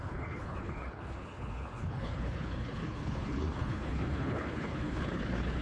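Motorcycle riding in city traffic: engine and road noise heard from the bike's own camera, with a steady low rumble that grows louder about one and a half seconds in.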